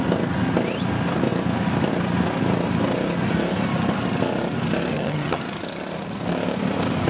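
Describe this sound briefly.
Several racing ride-on lawn mowers' small engines running together in a dense, loud engine noise, their revs rising and falling.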